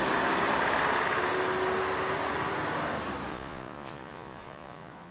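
A steady rush of road traffic noise that fades away over the last two seconds or so.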